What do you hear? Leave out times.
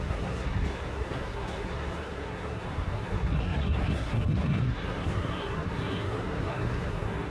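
Wind buffeting the microphone.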